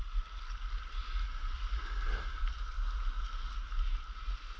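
Wind rumbling on the microphone over water sloshing around a stand-up paddleboard moving on the sea.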